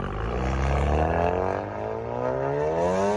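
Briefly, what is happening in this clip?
Car engines accelerating hard as cars pull away.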